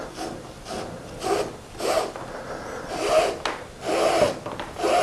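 Rudder control rope being pulled through a hole in a kayak's plastic rudder bracket, a series of short rubbing strokes roughly one a second as the line is drawn through by hand.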